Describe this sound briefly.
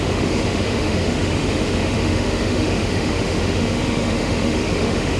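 Steady low hum and rumble of a docked ro-ro ferry's running machinery, with an even hiss over it.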